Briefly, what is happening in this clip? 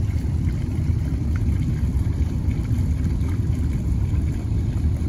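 Steady low rumble of wind buffeting the microphone, with no other distinct sound standing out.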